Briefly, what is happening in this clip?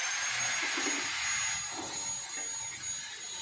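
Electric angle grinder running at full speed with a steady high whine, its disc working the rusted sheet steel of a vintage Vespa body.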